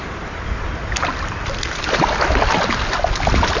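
A hooked trout splashing and thrashing at the surface of shallow creek water as it is played in, heard as scattered short splashes and ticks over the steady wash of the water.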